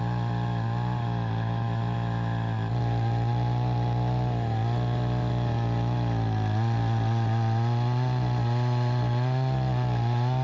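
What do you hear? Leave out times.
Small two-stroke chainsaw running at high revs while ripping lengthwise along a felled log to cut timbers.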